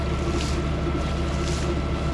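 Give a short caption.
Contessa 35 sailboat's inboard diesel engine running steadily under way.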